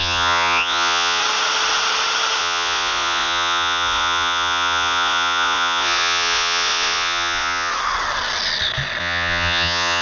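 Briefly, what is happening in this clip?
Corded DeWalt electric drill running forward, spinning a wire hook that twists two strands of bank line into rope.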